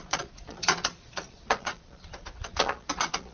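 Irregular metallic clicks and rattles of a Holden Commodore VE door key lock cylinder and its thin linkage rod being handled and turned in the hands.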